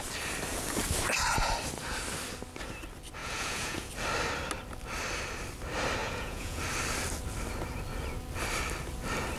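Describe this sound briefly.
A man breathing hard.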